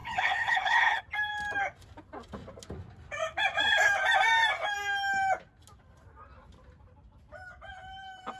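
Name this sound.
rooster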